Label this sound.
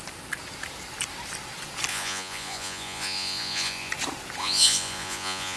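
ambience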